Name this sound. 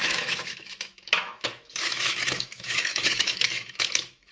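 plastic toys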